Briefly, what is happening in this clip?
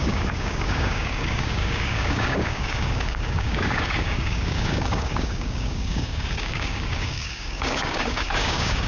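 Wind rushing over the microphone as a mountain bike rolls down a dirt trail, with tyre noise and the bike rattling and knocking over bumps.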